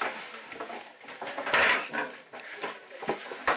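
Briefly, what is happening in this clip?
Irregular knocks, bumps and scraping against wooden panels as someone crawls through a cramped wooden maze.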